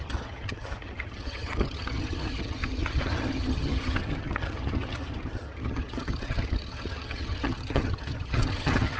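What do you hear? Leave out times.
Mountain bike rolling over rocky singletrack: steady tyre and trail noise with many small clicks, knocks and rattles from the bike.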